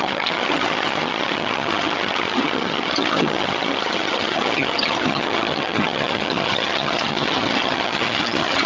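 Steady rush of fast river water around a drift boat, with a few light knocks from the oars being worked.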